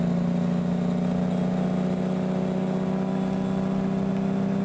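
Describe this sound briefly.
Truck's engine compression brake (Jake brake) running steadily on a downhill descent, heard from inside the cab.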